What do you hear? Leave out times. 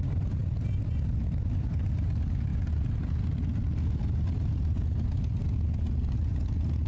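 A long column of motorcycles, mostly cruisers and touring bikes, riding slowly past in procession. Their engines blend into one loud, steady, deep exhaust rumble.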